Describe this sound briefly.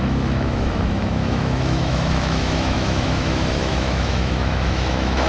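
AutoGyro Calidus gyroplane's piston engine and pusher propeller running steadily as it taxis, a loud, even engine drone with propeller noise.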